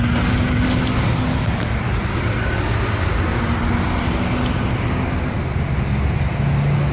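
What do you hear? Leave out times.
Steady low rumble of road traffic and cars.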